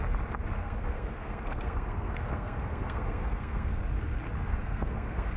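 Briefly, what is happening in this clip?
Wind rushing over the camera microphone and tyres rolling on a dirt trail as a mountain bike is ridden.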